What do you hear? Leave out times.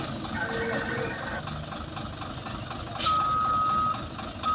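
Heavy diesel engines running at low idle.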